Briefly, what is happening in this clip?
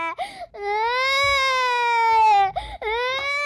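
A baby crying: a string of long, loud wails with short catches of breath between them.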